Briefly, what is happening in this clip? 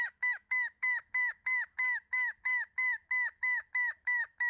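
Female green junglefowl calling, the hen's call to the male.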